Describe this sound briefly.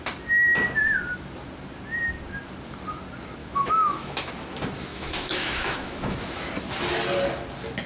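A person whistling a tune in short phrases, several of them starting with an upward slide into the note.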